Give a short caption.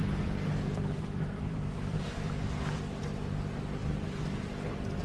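A sailboat's engine running steadily while motoring, a constant low drone with a wash of water and wind noise over it.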